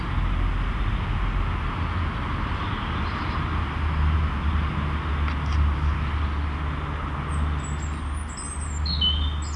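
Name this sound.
bird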